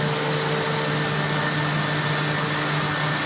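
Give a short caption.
Woodmaster WM-150NC CNC tenon milling machine running: a steady spindle-motor hum under an even whirring noise.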